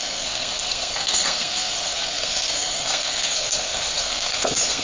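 Onions and tempering frying in hot oil in a pan: a steady sizzle with scattered small crackles.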